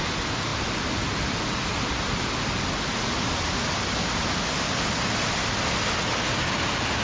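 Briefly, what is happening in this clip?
Laurel Fork Falls pouring into its plunge pool.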